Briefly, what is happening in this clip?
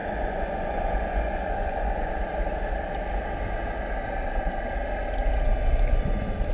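Muffled underwater sound heard through a GoPro housing: a steady rushing hum while the camera is submerged.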